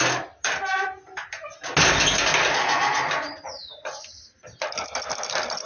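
Crafting sounds: crepe paper rustling loudly for about a second, then a glue brush scratching rapidly over paper and cardboard from about five seconds in. A few short high-pitched calls come in the first second and a half.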